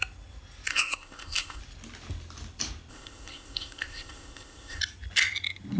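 Steel 8 mm linear ball bearings being pressed into the snap-in holders of a 3D-printed plastic carriage plate: a scattered series of sharp clicks and short plastic scrapes, the loudest clicks near the end.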